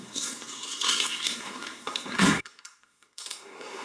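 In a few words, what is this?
stand mixer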